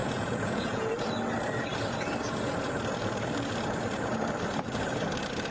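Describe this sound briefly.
Steady engine and tyre noise heard from inside a car driving at highway speed.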